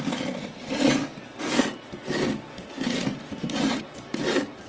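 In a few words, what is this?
lego bricks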